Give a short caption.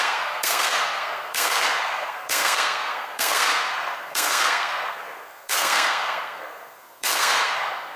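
AR-15 rifle with a lightweight bolt carrier group firing 68-grain rounds.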